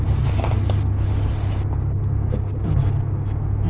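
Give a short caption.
Plastic bag of all-purpose flour rustling and crinkling as flour is shaken out into an aluminium pot.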